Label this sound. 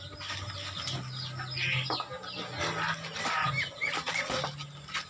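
birds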